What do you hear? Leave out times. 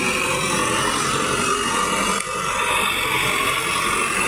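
Sonalika tractor's diesel engine running steadily under load as it pulls a rotavator through a flooded, muddy field.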